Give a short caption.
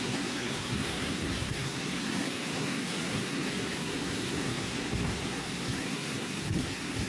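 Ocean surf breaking and washing onto a beach as a steady rush of noise, with a low rumble of wind on the microphone and a few brief thumps.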